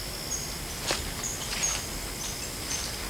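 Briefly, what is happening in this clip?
Insects, likely crickets, chirping.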